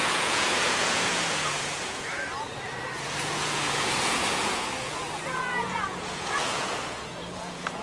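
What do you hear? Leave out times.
Small sea waves breaking on a sandy shore.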